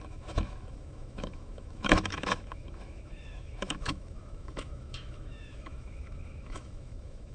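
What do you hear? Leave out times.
Sharp knocks and thuds on a wooden platform feeder, coming in clusters, as a pileated woodpecker lands and pecks at the peanuts. Faint short chirps of small birds sound in the background.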